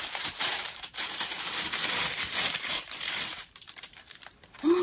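White tissue paper rustling and crinkling as it is handled and folded back inside a gift box, for about three and a half seconds, then a few faint soft touches. A short hummed "mm" of voice comes near the end.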